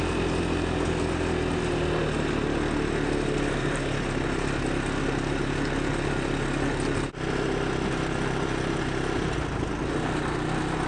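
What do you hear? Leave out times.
Honda ATV engine running under way.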